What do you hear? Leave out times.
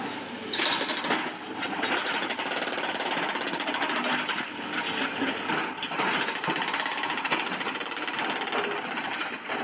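Excavator-mounted hydraulic rock breaker hammering stone, in continuous rapid blows.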